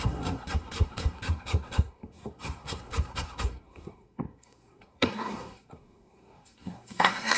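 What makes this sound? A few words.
knife chopping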